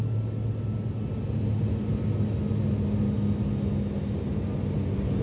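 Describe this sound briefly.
Steady cabin drone of an ATR 72-500's Pratt & Whitney Canada PW127 turboprop engines and propellers, heard from a seat beside the wing during the climb after takeoff.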